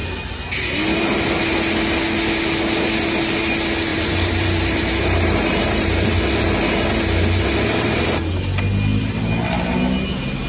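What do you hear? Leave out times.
Electric pressure washer spraying in four short bursts, its motor hum rising each time the trigger is pulled.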